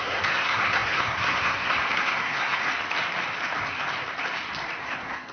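Audience applauding, dense clapping that gradually fades toward the end.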